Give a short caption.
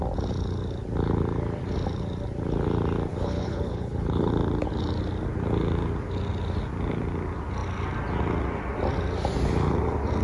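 Domestic cat purring close up, a steady low purr that pulses evenly with its breathing.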